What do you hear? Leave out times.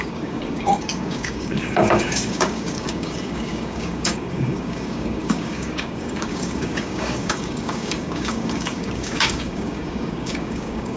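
Hands eating rice from large stainless-steel platters: scattered clinks and scrapes against the metal, with a few louder knocks.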